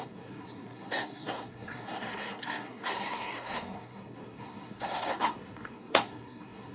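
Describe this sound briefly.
Plastic toy dump truck pushed by hand across a hard floor, its plastic wheels and body rolling and scraping.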